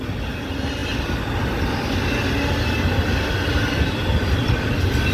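Double-stack intermodal container cars rolling past on the rails, a steady low rumble of wheels on track that grows slightly louder.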